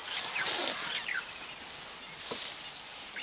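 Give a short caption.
African elephants pulling up and tearing grass and brushing through it as they feed and walk close by.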